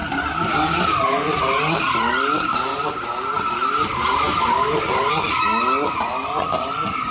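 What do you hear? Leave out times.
A car doing donuts: a steady tyre squeal.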